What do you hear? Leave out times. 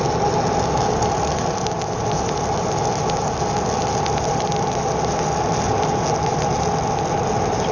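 Shielded metal arc (stick) welding with a 3/32-inch E7018 electrode running a fill pass on steel pipe.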